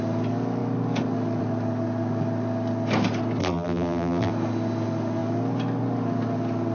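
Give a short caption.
Volvo excavator's diesel engine running steadily, heard from inside the cab.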